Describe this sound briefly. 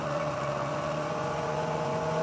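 Oliver snowmobile engine running at steady high revs under way, its pitch having just climbed as the sled pulls off.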